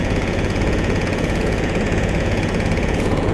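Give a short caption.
Snowmobile engine running.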